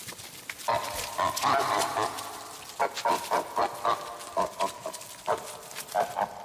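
Domestic geese honking: a quick cluster of calls about a second in, scattered single honks through the middle, and another run of calls near the end.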